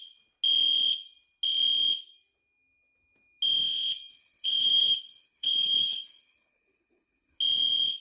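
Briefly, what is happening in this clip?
EST Genesis fire alarm horn sounding in the temporal-three evacuation pattern.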